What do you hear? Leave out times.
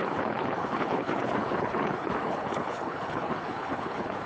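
Wind buffeting the microphone and road noise of a moving vehicle, a continuous rushing rumble.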